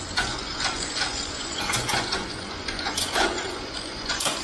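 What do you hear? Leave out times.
The drivetrain of a Trek Émonda SL 6 Di2 bicycle turning over with the rear wheel spinning.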